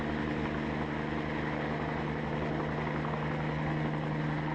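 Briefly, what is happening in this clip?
Bell 47 G2 helicopter running.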